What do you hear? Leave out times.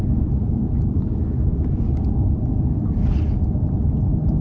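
Steady low rumble of wind buffeting the camera microphone, with a few faint clicks.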